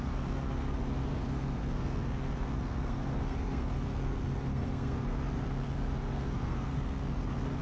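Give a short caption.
Quicksilver Sport 2S ultralight aircraft's engine and propeller running steadily at a constant setting, a loud, even drone that holds one pitch throughout.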